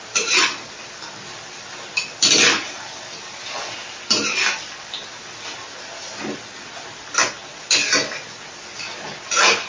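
A metal utensil scraping and clinking against a metal frying pan as chicken wings are stirred and turned, in irregular strokes every second or two, the loudest near the end.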